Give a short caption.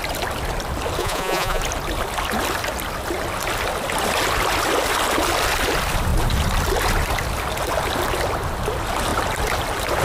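A paintbrush stroking acrylic paint across paper: faint scratchy brushing with small clicks, and a few low bumps.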